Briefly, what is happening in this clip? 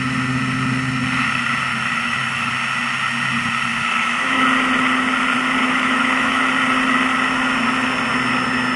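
Motor and propeller of a foam radio-controlled airplane in flight, heard from a camera on the airframe: a steady high whine over wind rush.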